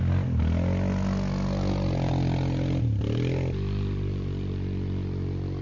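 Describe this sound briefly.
Yamaha Grizzly ATV engine running under load, its revs rising and dipping as it is ridden through mud and water.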